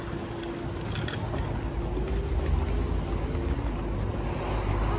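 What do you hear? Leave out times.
Town street ambience heard while walking: a continuous rumble of road traffic with cars passing, over a steady low hum.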